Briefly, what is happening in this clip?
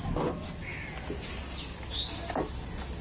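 Small birds chirping, short calls scattered through, over a low steady background noise.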